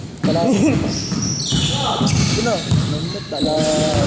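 A basketball bouncing on a hardwood gym floor in sharp strikes, with players' shouting voices echoing in the large hall.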